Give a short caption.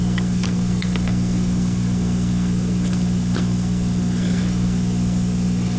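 Steady low electrical or machine hum with several overtones, unchanging throughout, with a few faint clicks and taps.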